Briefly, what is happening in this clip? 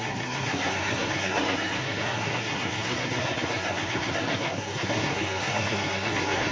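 Backhoe's diesel engine running steadily, heard from inside the cab while the machine works.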